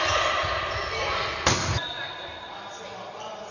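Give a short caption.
Volleyball rally in an echoing sports hall: sharp slaps of the ball struck by hands and forearms.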